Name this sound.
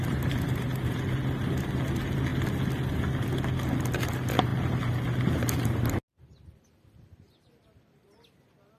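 background noise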